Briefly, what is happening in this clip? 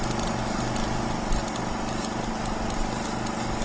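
A raccoon eating from cat food bowls: irregular clicks, crunches and light knocks of chewing and of the bowls being handled, over a steady electrical hum.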